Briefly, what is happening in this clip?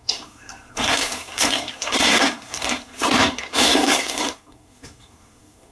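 Crinkling and rustling of crinkly craft material or plastic packaging being handled.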